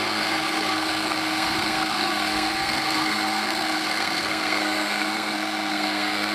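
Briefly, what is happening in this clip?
Small model-aircraft engine in a Hangar 9 P-51 Mustang running steadily at idle on the ground.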